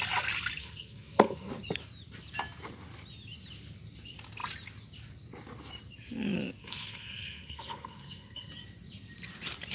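Water poured from a plastic bowl into a plastic tub packed with young swamp eels, then sloshing and splashing as water is scooped out with the bowl, during a water change. A sharp knock about one and a half seconds in is the loudest sound.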